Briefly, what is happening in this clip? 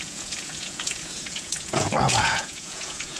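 Pieces of pike sizzling as they fry in oil in a pan, with a few sharp knocks of tongs and a knife against the pan and tray as the fried pieces are lifted out.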